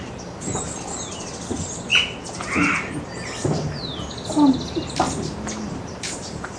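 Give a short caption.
Several wild birds calling: high chirps, a rapid high trill, a falling whistle and a short buzzy rattle.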